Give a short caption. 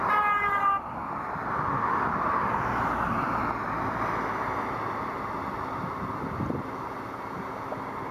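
Steady rush of passing road traffic that swells and fades.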